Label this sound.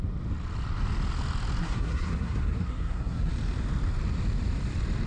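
propeller aircraft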